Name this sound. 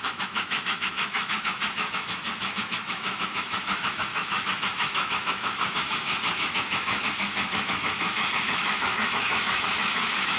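steam locomotive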